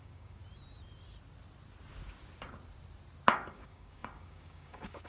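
A few knocks and clicks, the loudest a single sharp knock with a brief ring about halfway through, over a faint low hum.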